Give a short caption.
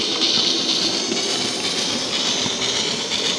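Model Kerr Stuart Victory tank locomotive running with a DCC steam sound decoder playing through its small built-in speaker, together with the running noise of its train of wagons on the track.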